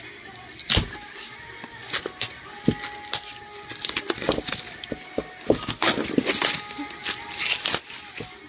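Clear plastic wrapping and a seal sticker being peeled and torn off a boxed CD album: irregular sharp crackles and crinkles with several louder snaps.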